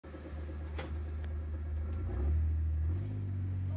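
Motor vehicle engine running with a loud, steady low rumble that starts suddenly just after the start and rises slightly in pitch about three seconds in.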